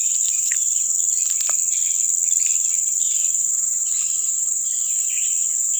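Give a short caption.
Steady high-pitched drone of insects, with short chirps scattered through it.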